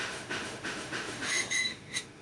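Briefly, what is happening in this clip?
Metal clinks and knocks as a steel threaded rod and ball bearing are handled and set down on a wooden workbench.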